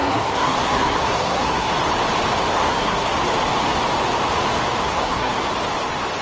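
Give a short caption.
Steady roar of rushing air and engine drone in the cargo hold of a military transport aircraft flying with its rear ramp open.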